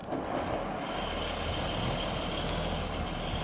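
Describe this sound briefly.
M923 5-ton 6x6 military cargo truck's diesel engine running steadily as the truck drives past, with a faint steady whine.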